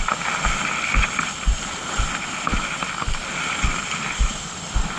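Tsurinoya Dark Wolf Ultra BFS baitcasting reel being cranked steadily on a lure retrieve: faint soft knocks about twice a second with small ticks.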